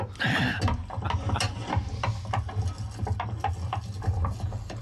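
Metal potato masher working boiled potatoes in a metal pot: a run of irregular wet clacks and knocks, several a second.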